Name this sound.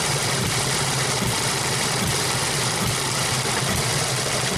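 model engine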